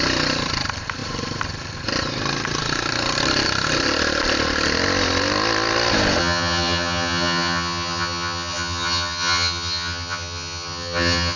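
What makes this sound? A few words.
dirt bike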